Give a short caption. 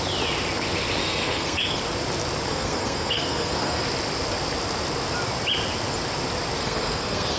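Outdoor riverside ambience.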